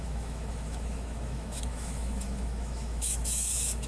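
Needle and thread being drawn through grosgrain ribbon in hand-stitching: a short swish of thread through the ribbon about three seconds in, over a steady low hum.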